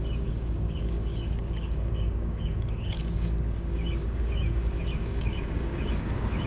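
Small birds chirping in the background: quick rising whistles and short paired chirps, several a second, over a steady low hum. About two and a half seconds in, a brief rustle of straw and feathers as an adult mourning dove steps down into the nest.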